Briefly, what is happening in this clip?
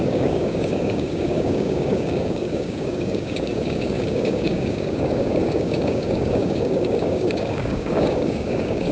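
Mountain bike riding over dirt singletrack, heard from a camera mounted on the bike or rider.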